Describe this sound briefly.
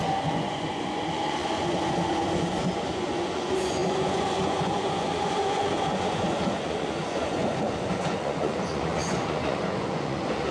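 JR East E721-series electric train pulling out and running past.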